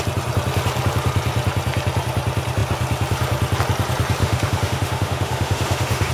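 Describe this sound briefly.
Small motorcycle engine running steadily at low speed while the bike is ridden on a flat tyre.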